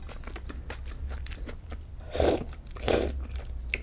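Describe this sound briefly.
Close-miked chewing and small wet mouth clicks of a person eating dumpling rice cake soup.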